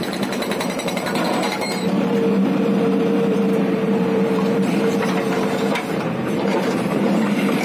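Hydraulic rock breaker on a JCB 3DX backhoe hammering rock, a rapid steady pounding of the chisel, with a steady hum running underneath.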